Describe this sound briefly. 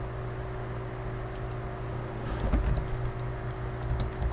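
Typing on a computer keyboard.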